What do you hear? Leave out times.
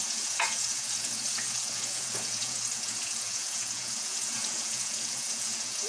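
Egg-and-cornstarch-coated pork pieces deep-frying in a pan of oil: a steady, hissing sizzle.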